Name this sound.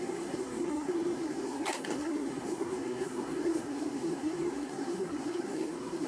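machinery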